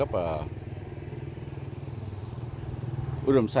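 A small motorcycle engine running steadily at low revs, a low even hum, between bits of a man's talk.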